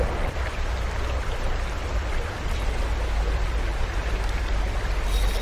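Steady rushing of creek water running over rocks below a spillway, with a low rumble underneath.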